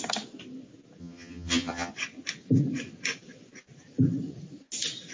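Scattered clicks and taps of a computer keyboard and mouse, with two duller knocks about two and a half and four seconds in.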